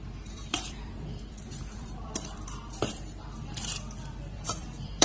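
A metal spoon stirring steamed rice-flour puttu and sugar in a stainless steel bowl, with soft scraping and about six irregular sharp clinks of the spoon against the bowl; the loudest clink comes near the end.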